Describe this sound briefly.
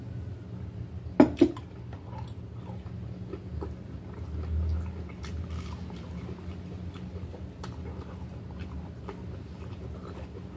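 Close-up eating sounds: biting and chewing a grilled salami sandwich, with faint scattered crunches and mouth clicks over a steady low hum.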